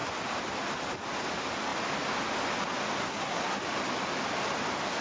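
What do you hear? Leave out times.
Steady loud rush of turbulent water churning out below a hydroelectric plant at a river weir dam.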